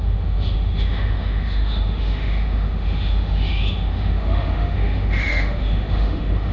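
Crows cawing several times, with one loud call about five seconds in, over the steady low rumble of a Class M6 diesel locomotive running as it approaches slowly.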